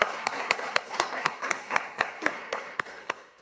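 Audience applause with one pair of hands clapping sharply and evenly close to the microphone, about four claps a second. The applause fades out near the end, leaving a last single clap.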